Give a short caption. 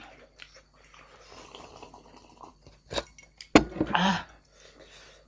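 Close-miked chewing and biting of steamed momo dumplings, wet clicks and smacks scattered through.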